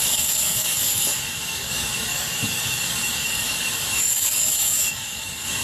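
A band saw running and cutting through a raw log with a steady high hiss. It grows louder twice, at the start and again about four seconds in, as the blade works through the wood.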